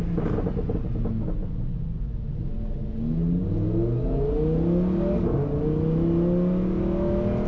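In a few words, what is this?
car engine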